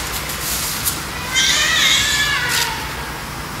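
An aikido partner being thrown and pinned face down on the mat. There is a knock near the start, then a high squeak lasting about a second midway that falls in pitch, with another knock as it ends.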